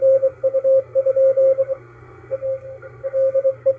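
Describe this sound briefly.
Morse code from coast station KPH heard through a MALAHITEAM DSP-2 shortwave SDR receiver: a single mid-pitched tone keyed in quick dots and dashes over band hiss and a low hum. It sends the station's list of listening bands and a call asking ships for weather observations, AMVER reports and traffic ('OBS? AMVER? QRU? PLEASE ANSW…').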